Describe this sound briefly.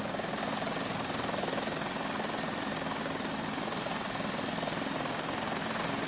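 Police helicopter running on the ground with its main rotor turning, a steady engine and rotor sound that holds level throughout.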